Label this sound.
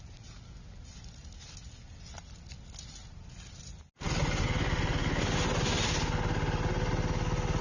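engine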